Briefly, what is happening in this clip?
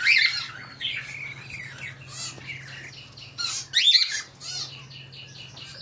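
Caged pet budgerigars and finches chirping and calling.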